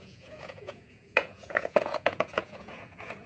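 Plastic motorcycle fairing panel being handled and pushed into place against the bike: a quick run of sharp clicks and scrapes of plastic, starting about a second in and lasting just over a second.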